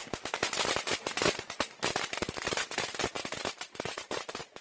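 Garden firework fountain spraying sparks, with a dense run of sharp crackling pops. The pops thin out and get quieter near the end.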